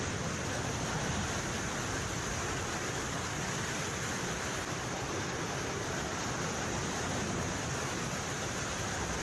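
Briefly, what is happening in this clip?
Heavy surf breaking against a rocky shore: a loud, continuous wash of crashing waves and spray.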